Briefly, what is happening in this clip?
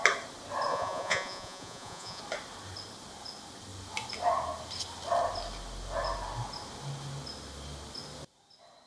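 A knife makes several sharp clicks and scrapes against a ceramic plate as a flan is cut and a slice lifted.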